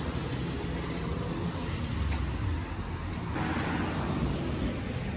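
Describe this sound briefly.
Town street traffic: car and truck engines running low and tyres on the road.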